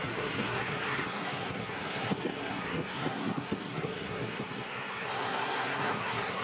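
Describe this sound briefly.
Airliner engines running steadily.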